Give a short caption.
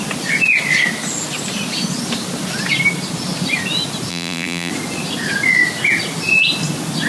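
Small birds singing.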